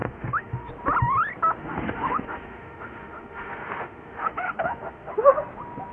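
A guinea pig giving a string of short, rising squeaks, the loudest near the end, mixed with soft rustling and scrabbling on fleece bedding as it climbs out of a fleece cuddle sack.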